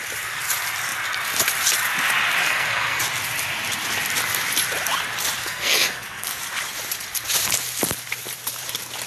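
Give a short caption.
Footsteps crunching and rustling through dry leaf litter and brush, swelling and fading as the walker moves.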